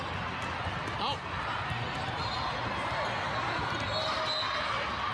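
Busy, echoing din of a large hall with several volleyball games going on at once: overlapping voices and crowd chatter with scattered ball hits. A brief, louder, high-pitched sound stands out about a second in.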